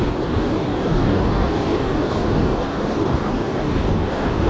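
Surf washing over rocks, with a steady rumble of wind buffeting the microphone.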